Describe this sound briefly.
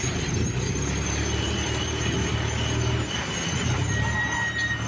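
A John Deere tractor's diesel engine runs under load while the front loader digs, lifts and tips. Its steady low note dips and shifts several times as the work changes.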